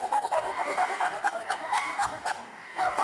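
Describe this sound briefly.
Chimpanzee calling.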